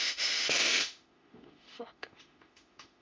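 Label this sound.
model steam engine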